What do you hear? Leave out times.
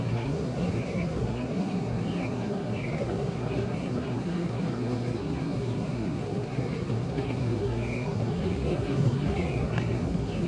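Outdoor ambience: many small bird chirps over a steady low hum.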